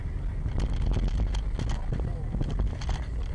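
Loud, steady rumble of a car driving on a snowy road, heard from inside the cabin through a dashboard camera's microphone. A rapid run of clicks and knocks starts about half a second in.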